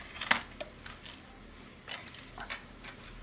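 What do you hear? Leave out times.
A toy remote-control car being pulled out of its cardboard box.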